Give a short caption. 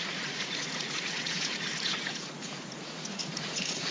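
A fishing reel being cranked with a soft hiss while a small bass is played on a spinning rod.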